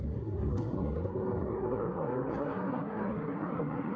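Loud, steady roar of jet aircraft engines, swelling about a second in.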